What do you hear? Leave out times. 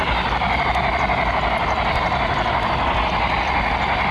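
HO-scale model train wheels rolling steadily along the track, heard through a camera riding on the pushed flatcar.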